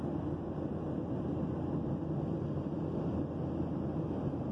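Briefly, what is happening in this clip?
Steady rushing cabin noise of a Boeing 737 airliner in cruise flight.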